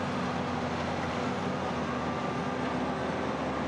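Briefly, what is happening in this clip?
Case IH Magnum 340 tractor's six-cylinder diesel engine running under load while pulling a Köckerling Ultima seed drill through dry soil, growing louder as it comes closer.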